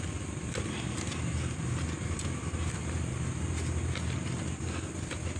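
Hands and a small tool scraping and scooping loose soil out of a shallow hole, with a few short sharp scrapes, over a steady low rumble.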